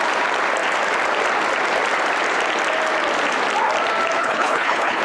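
Audience of schoolchildren and adults applauding, steady clapping throughout.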